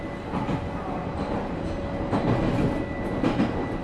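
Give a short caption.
Nagoya Municipal Subway 3050 series electric train running at speed, heard from inside the car: a steady rumble with a faint steady whine, and the wheels clacking over rail joints several times.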